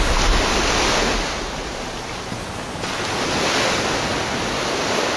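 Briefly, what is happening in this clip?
Sea water surging and splashing in a steady wash.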